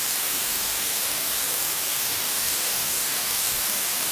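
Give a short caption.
Loud, steady hiss of television static, the sound of an untuned TV's snow, brighter in the treble.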